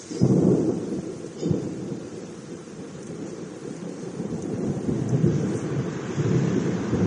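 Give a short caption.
Thunder.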